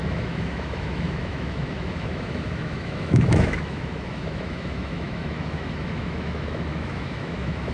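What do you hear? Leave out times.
Inside a car driving on a snow-covered street: a steady low rumble of the engine and tyres.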